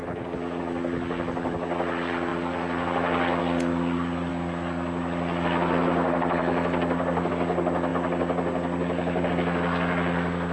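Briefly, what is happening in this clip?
Light single-rotor helicopter flying low overhead.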